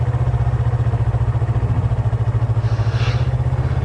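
Yamaha R3's 321cc parallel-twin engine running at low revs in first gear, near idle, with a fast even pulse and a steady pitch. The bike is pulling itself through a slow U-turn on the clutch with little or no throttle.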